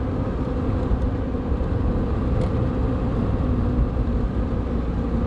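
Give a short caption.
Car being driven along a road, heard from inside the cabin: a steady rumble of engine, tyre and road noise that does not change.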